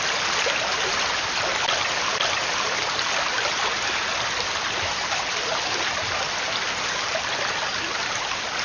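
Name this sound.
stream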